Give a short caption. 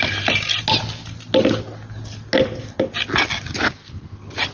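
Rubber mallet knocking a concrete high curb stone down into its damp concrete bedding.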